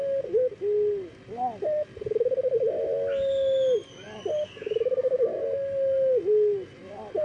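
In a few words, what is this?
dove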